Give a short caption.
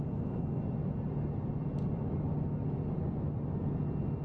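Steady cabin drone of a Boeing 777 airliner in flight: engine and airflow noise, strongest in the low range.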